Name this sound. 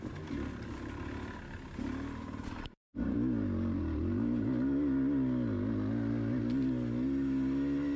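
dirt bike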